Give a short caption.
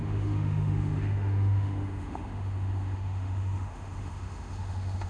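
Dodge Durango power liftgate closing.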